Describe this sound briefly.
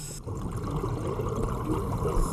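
Scuba diver breathing through a regulator.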